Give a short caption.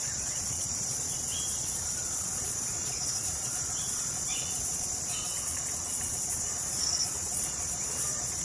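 A steady, high-pitched chorus of insects, with scattered short bird chirps.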